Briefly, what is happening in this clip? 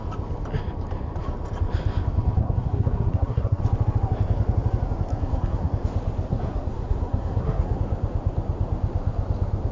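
Royal Enfield Meteor 350's single-cylinder engine running with a steady rapid thump.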